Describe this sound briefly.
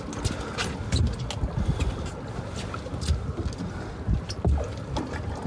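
Rustling and clattering of things being handled.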